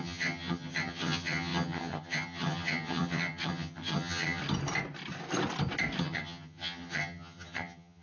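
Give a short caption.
Hand ratchet wrench clicking in quick, irregular runs while bolts on a transmission mount are turned, with metal tools clinking.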